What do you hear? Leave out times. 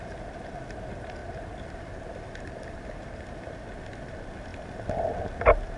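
Underwater ambience recorded by a diver's camera.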